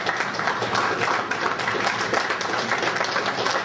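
Audience applauding, with many hands clapping steadily.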